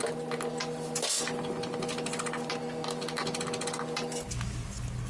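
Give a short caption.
Scattered small clicks and taps of a screwdriver and a plastic opening pick working the screws and plastic midframe of a smartphone.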